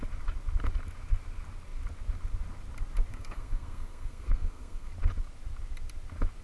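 Hardtail mountain bike rolling fast down a dirt road: irregular clicks and rattles from the bike as it jolts over bumps, over tyre noise on the dirt and a steady low wind rumble on the bike-mounted microphone.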